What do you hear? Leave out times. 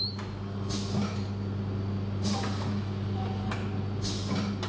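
Pneumatic form-fill-seal pouch packing machine running.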